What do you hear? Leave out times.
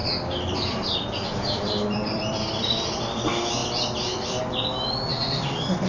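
Small birds chirping continuously, many short high calls and brief whistled glides one after another.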